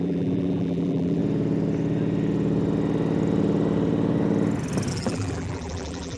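Sukhoi Su-26M's nine-cylinder Vedeneyev M-14P radial engine running at taxi power with its propeller turning, a steady low drone. About five seconds in the engine eases off and drops in level, with a faint falling high whine.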